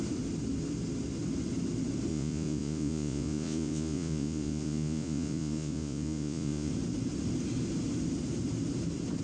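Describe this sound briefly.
Steady cabin noise aboard a Boeing 737-700 descending on approach: a deep, even rumble of its CFM56-7B turbofan engines and the air rushing past the fuselage, heard from inside near the wing.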